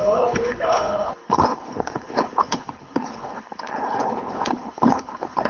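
Rustling and irregular clicks and knocks of riding gear being handled close to a helmet-mounted microphone, as the rider works at his glove and jacket sleeve. A short voice sounds in the first second or so.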